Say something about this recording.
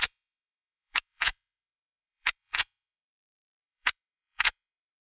reloading gun or maybe not
Maybe reloading a gun or not?
pistol, military, reloading, gun, weapon